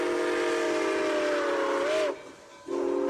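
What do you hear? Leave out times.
Nickel Plate Road 765, a Lima-built 2-8-4 Berkshire steam locomotive, blowing its multi-note chime whistle in three long blasts as it passes.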